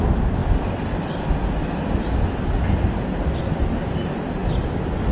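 Wind buffeting the microphone in a steady low rumble, with a few faint, short bird chirps in the background.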